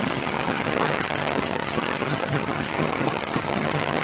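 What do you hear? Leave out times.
Light rain or drips pattering on the trail camera: a steady, irregular crackle of small ticks.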